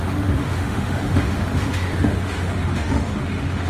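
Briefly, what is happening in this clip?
Circa-1987 Montgomery escalator running under the rider: a steady low hum from the drive and moving steps, with a few faint clicks.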